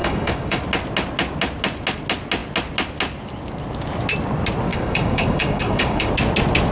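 Nails being hammered with the back of a hatchet, in quick even blows about four to five a second, in two runs with a short pause a little over three seconds in. The first blow of the second run leaves a brief ringing tone.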